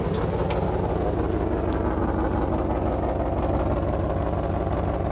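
Dodge Ram 1500's 5.9-litre gasoline V8 idling steadily, heard at its dual exhaust tips with an even low pulse.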